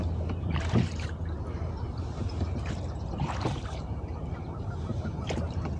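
Oars working a small rowing boat: a few strokes, each with a short splash, and water trickling between them.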